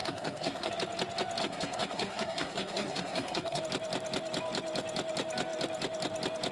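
Sewing machine running at a steady speed: rapid, even needle strokes over a constant motor whine.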